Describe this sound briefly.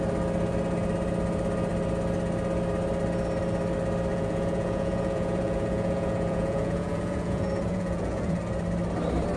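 Large mobile crane's diesel engine running with a steady hum.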